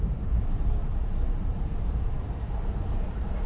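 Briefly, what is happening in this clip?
Steady low rumble of engine and road noise inside the rear compartment of a moving ambulance.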